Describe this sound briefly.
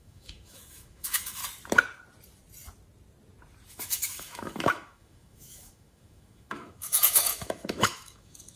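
Hard plastic cases handled in the hands.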